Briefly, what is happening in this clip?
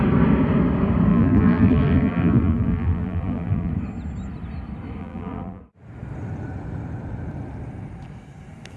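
Boeing 737 jet airliner passing low overhead.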